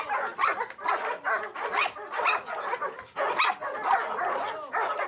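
Several dogs barking excitedly at once, barks overlapping in a rapid, unbroken stream.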